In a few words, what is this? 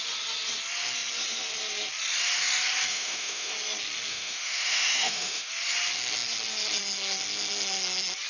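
angle grinder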